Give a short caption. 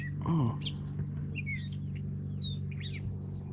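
Many small birds chirping and calling, with a thin steady high tone in two stretches.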